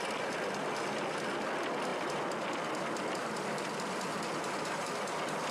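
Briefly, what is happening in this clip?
Miniature ride-on steam train running, heard from a passenger car behind the locomotive: a steady rumble and clatter of wheels on the track.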